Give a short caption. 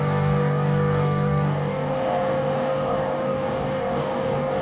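High-pressure drain jetter running, a steady engine drone with a hiss of water as its hose works through the drain pipe.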